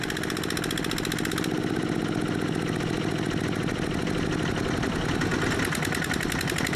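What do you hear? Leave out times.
Single-cylinder diesel engine of a Kubota RT120 walking tractor running hard under heavy load as it hauls a loaded rice trailer through deep mud.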